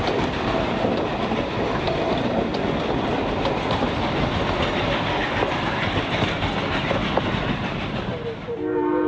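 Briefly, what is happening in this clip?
Narrow-gauge passenger train rolling steadily past, its coach wheels clattering over the rail joints.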